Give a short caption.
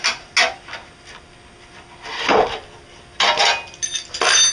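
Steel parts of a homemade differential, a shaft carrying sprockets, clinking and clanking against a steel frame as they are handled and fitted by hand. The knocks come in irregular clusters with short pauses between them.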